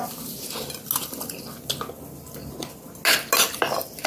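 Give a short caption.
A man eating by hand: quiet chewing and handling of food, broken by a few sharp clicks of a plate and utensil.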